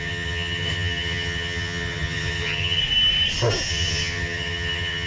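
Steady high-pitched drone of tropical forest insects, several calling at once on slightly different pitches, swelling louder for a second or two midway. A brief falling note cuts through a little after three seconds in.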